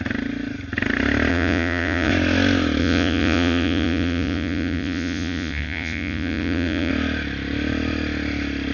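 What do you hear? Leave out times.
A 2006 Yamaha Raptor 350 quad's single-cylinder four-stroke engine running as it is ridden through snow, its pitch rising and falling with the throttle.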